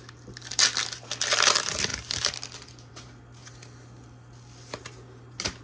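Foil-wrapped trading card booster pack crinkling and rustling as it is picked up and opened, mostly in a burst lasting about a second and a half, about a second in; a sharp click near the end.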